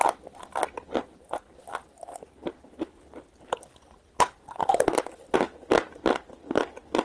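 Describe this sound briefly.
Close-miked crunching and chewing of hard white chalk sticks.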